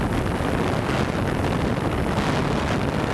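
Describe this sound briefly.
DJI Phantom 2 quadcopter's motors and propellers running steadily in flight, heard from the craft itself, with wind noise on the microphone. The pitch of the motor tone shifts now and then as the drone changes speed.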